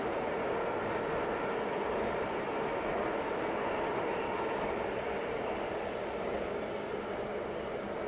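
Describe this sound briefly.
Singapore MRT train heard from inside the carriage while running in the tunnel: a steady rumble of wheels on rail and running gear.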